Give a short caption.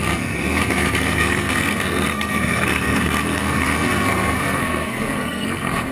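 Cruiser motorcycle engine revving and accelerating, its pitch rising and falling through the gears.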